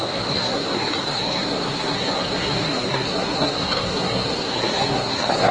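Insects singing in a steady, even high-pitched drone, with a few faint clicks and short squeaks, most of them near the end.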